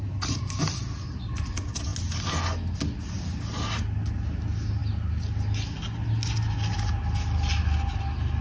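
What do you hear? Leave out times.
A sheet of origami paper being folded and creased by hand: crinkling and rustling with many small crackles as fingers press and rub along the folds. A steady low hum runs underneath.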